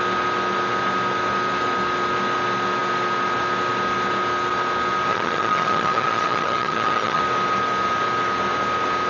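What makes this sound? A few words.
milling machine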